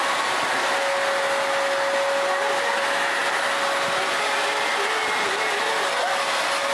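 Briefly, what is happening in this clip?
Canister vacuum cleaner running steadily: a constant rush of air with a steady whine from the motor.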